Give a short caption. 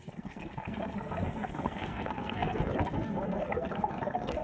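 Scuba diver's regulator breathing underwater.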